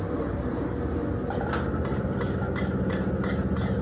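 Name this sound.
wok stir-frying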